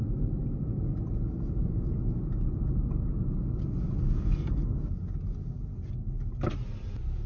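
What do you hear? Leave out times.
Car driving slowly, heard from inside the cabin: a steady low rumble of engine and tyres on the road.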